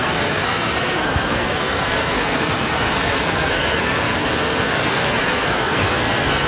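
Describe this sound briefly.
Floodwater rushing, a steady even noise of fast-moving water.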